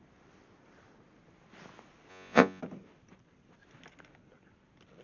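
A single sharp knock about two and a half seconds in, close and loud, with a short rattling tail, after some faint handling rustle.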